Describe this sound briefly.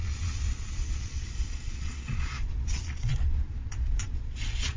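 Polystyrene foam cylinder scraping and rustling over a hot-wire foam cutter's table and along its metal fence as it is pushed through the wire to slice off discs.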